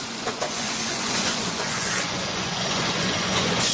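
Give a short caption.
Packaging-line machinery running with a steady hum.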